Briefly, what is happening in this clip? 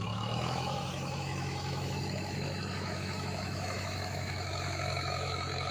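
XCMG XE140 excavator's diesel engine running under load as the machine works.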